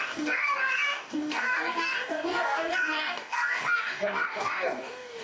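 Children's voices talking with hardly a pause, high-pitched speech.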